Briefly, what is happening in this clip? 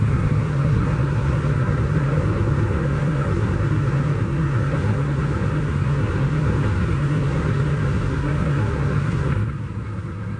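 Hitachi FH130 excavator's diesel engine running steadily at a constant speed.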